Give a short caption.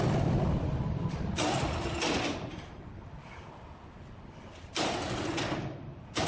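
Sawmill machinery working wood.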